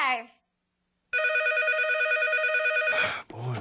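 A telephone ringing: one steady, fast-trilling ring lasting about two seconds after a short pause. Near the end a short, loud burst of noise cuts across it.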